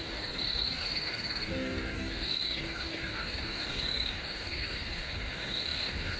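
Chorus of night insects in forest: a steady high trill with short louder chirps repeating every second or two. A brief low, humming tone comes in about one and a half seconds in.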